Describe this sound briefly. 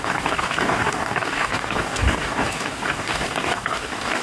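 A pan of doenjang soup with mallow and freshwater snails boiling: a soft, steady bubbling crackle.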